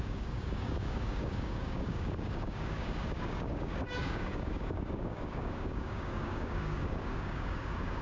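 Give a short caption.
Steady road and wind noise from a car driving through city traffic, heavy in the low end.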